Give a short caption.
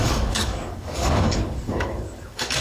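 Handling noise from bolts being fitted into a chainsaw crankcase with a hand tool: irregular knocks, clicks and rubbing of metal parts and tools on a tabletop.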